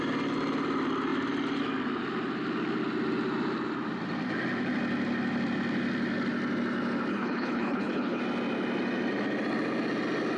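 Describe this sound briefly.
Remote-control model Leopard 2 tank's sound unit playing a simulated tank engine running, a steady drone whose pitch shifts a few times as the tank drives.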